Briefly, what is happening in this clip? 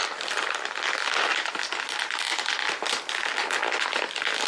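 A large foil chip bag crinkling as it is handled and a hand works down inside it, in irregular bursts of crackling rustle.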